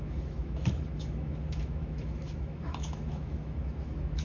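Scattered light clicks and rustles of takeout food boxes, plates and utensils being handled at a table, over a steady low hum.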